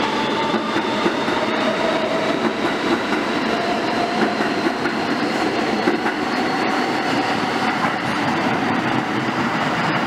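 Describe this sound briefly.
New York City Subway R160 train accelerating out of the station, its traction motors giving a whine that slowly rises in pitch over a steady rumble of wheels on rail.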